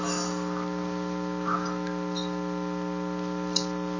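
Steady electrical mains hum, several even tones at once, with a faint click near the end.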